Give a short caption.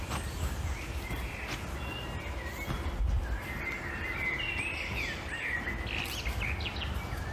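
Woodland birds singing in spells of short chirps and trills, over a steady low rumble of walking on a soft earth forest path.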